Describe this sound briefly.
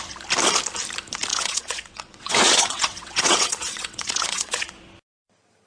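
Hands pressing and kneading clear slime.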